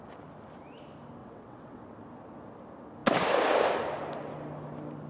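A single rifle shot from a Colt AR-15 A2 firing 5.56 NATO about three seconds in: a sharp crack whose echo dies away over about a second and a half.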